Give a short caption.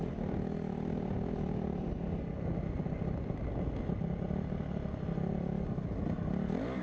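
Honda CRF250 dirt bike's single-cylinder four-stroke engine running under load while being ridden, its revs rising and falling again and again as the throttle is worked.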